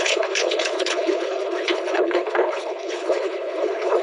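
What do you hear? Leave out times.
Water sloshing and slapping against a fishing boat's hull.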